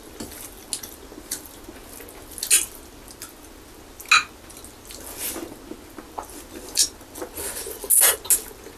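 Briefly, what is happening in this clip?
Stainless steel plates and bowls clinking as rice is eaten by hand: scattered light clicks of fingers and food against the steel.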